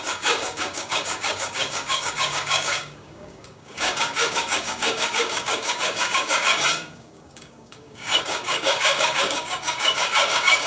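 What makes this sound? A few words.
file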